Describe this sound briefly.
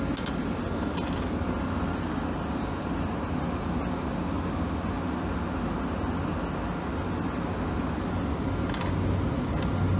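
Steady low mechanical hum with a few short, sharp clicks scattered through it.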